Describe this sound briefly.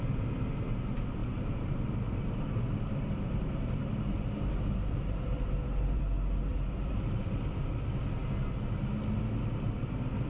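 Fendt 724 Vario tractor's six-cylinder diesel engine running steadily under way, a low even drone heard from inside the cab.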